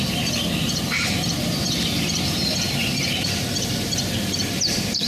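Small birds chirping, with a quick run of four or five falling whistled notes near the end, over a steady low hum.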